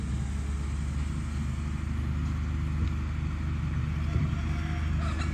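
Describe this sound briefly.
Farm tractor engine running steadily as the tractor drives slowly across a field.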